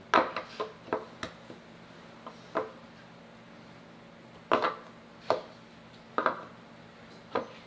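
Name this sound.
game pieces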